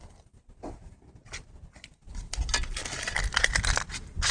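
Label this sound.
rubbing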